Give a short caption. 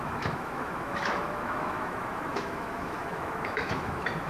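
Hand-worked railway level crossing gates swinging across the line: a scattering of sharp clicks and knocks.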